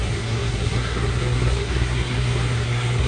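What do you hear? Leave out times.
UAZ-469B off-roader's four-cylinder petrol engine running steadily at low speed, heard from inside the cab while driving over dirt tracks, with a steady whining tone over the low rumble.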